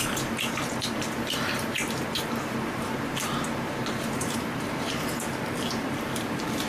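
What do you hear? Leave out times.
Close-miked eating sounds: a man gnawing and chewing braised pork trotter meat off the bone.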